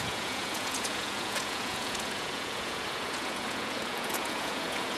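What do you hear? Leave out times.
Steady hiss of outdoor background noise, with a few faint clicks.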